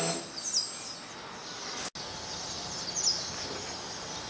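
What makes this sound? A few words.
train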